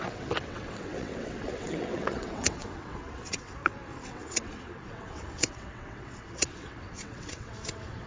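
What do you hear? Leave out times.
Handling noise.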